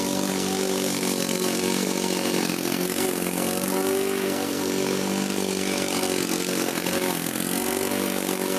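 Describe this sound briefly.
Honda walk-behind rotary lawn mower's petrol engine running steadily while cutting long, overgrown grass, dipping briefly in pitch a few times and recovering.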